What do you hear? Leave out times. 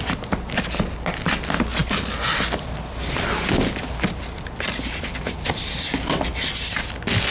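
A paper-wrapped cardboard shoe box being slit open with a knife and torn and rustled open, with scattered clicks and knocks of handling.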